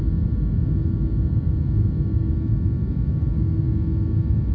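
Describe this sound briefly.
Jet engines of a Ryanair Boeing 737 at takeoff thrust, heard from inside the cabin beside the wing.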